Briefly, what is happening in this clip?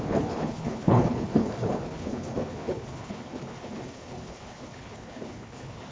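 Thunderstorm sound.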